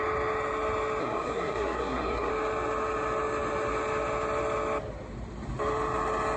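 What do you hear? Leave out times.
Canadian Pacific 2816, a 4-6-4 Hudson steam locomotive, blowing its steam whistle in a long, long, short, long grade-crossing signal.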